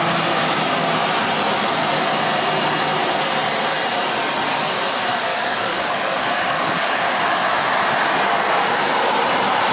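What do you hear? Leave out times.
Steady hiss of light rain falling, an even rushing noise with no distinct drops standing out.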